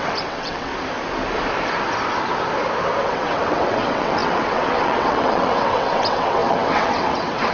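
Steady outdoor background noise that swells through the middle and eases off near the end, with a few faint, short, high chirps scattered through it.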